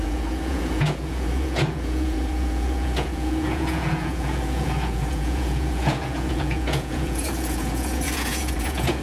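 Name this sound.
excavator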